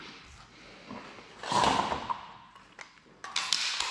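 Handling at a butcher's cutting table: a brief scraping swish about two seconds in, then a few light clicks and taps near the end as tools are set down and picked up.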